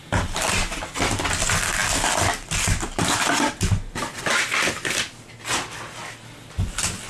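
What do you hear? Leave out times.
Foil trading-card packs (Panini Prizm Premier League soccer) crinkling and crackling as they are handled and torn open by hand. There are a couple of short lulls early on.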